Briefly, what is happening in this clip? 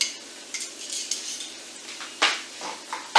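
Kitchen clatter of metal tongs and dishes: light clinks.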